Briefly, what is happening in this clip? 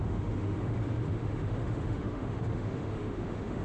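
Steady road noise inside a car cruising at highway speed: even tyre noise with a low engine hum underneath.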